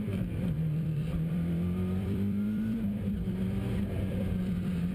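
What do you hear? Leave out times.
Ford RS200 Evo's turbocharged four-cylinder engine at rally pace, heard from inside the cabin. It runs loud throughout, its pitch climbing and falling again and again, with several sudden drops as the car shifts gear and lifts for corners.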